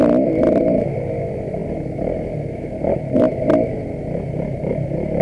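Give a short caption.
Enduro dirt bike engine revving up and down over and over as the bike is ridden over rough ground, with scattered knocks and clatter from the bike hitting bumps.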